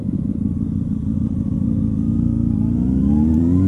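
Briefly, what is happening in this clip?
2000 Honda CB600F Hornet's inline-four engine running at low revs through a junction turn.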